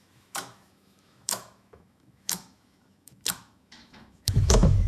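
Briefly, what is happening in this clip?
Glossy slime poked and pressed with fingertips, making sharp clicks and pops.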